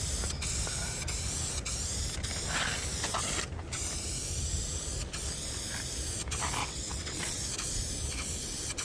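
Aerosol spray paint can spraying a steady hiss as a white undercoat fill is laid down on the wall, broken by several brief pauses where the nozzle is let go, the longest about three and a half seconds in.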